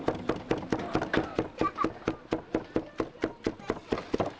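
Large chef's knife chopping roasted lamb meat on a thick wooden chopping board: quick, even knocks of the blade hitting the wood, about five a second.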